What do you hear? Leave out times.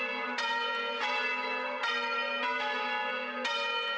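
Church bells being rung in changes in the tower, heard from outside: an even, unbroken succession of strokes on bells of different pitches, each ringing on into the next.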